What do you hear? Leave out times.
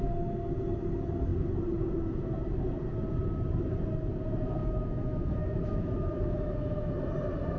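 Huangpu Line 1 tram running, with a steady low rumble and several whining tones that slowly glide in pitch as it travels.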